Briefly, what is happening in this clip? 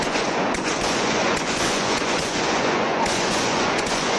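Many aerial fireworks and firecrackers going off at once: a dense, unbroken barrage of crackling with many sharp bangs, steady in loudness throughout.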